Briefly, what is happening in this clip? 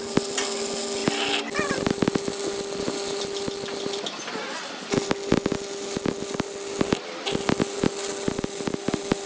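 Stick-welding arc crackling and spitting over a steady electric buzz.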